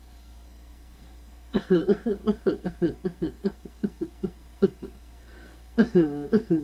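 A person laughing in quick, pitched pulses. It starts about one and a half seconds in, breaks off briefly, and comes back near the end.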